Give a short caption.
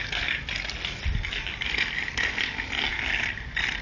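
Bicycle rattling over rough concrete: a continuous loose, irregular clatter of metal parts.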